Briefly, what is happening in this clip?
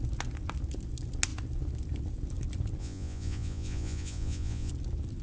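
Wood campfire crackling, with irregular sharp pops and a few louder snaps, over a steady low rumble.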